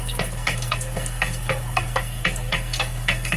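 Wooden spatula scraping and tapping against a wok while stirring garlic frying in oil, about four strokes a second, over a steady low hum.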